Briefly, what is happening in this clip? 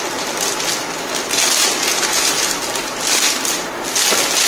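Clear plastic packaging bag crinkling and rustling as it is handled.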